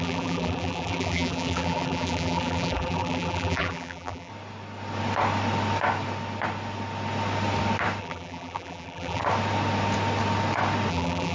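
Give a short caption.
Kitchen knife cutting through peeled bottle gourd (lau) on a wooden chopping board.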